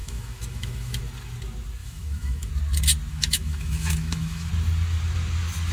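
A low, steady rumble that grows louder about two seconds in, with scattered light metallic clicks and taps from a screwdriver working over the circuit board of a metal-cased power supply.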